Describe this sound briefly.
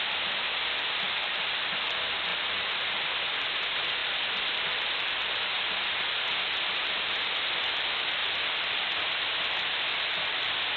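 Heavy rain falling steadily, an even hiss that doesn't let up.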